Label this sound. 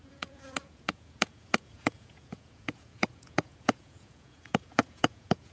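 cleaver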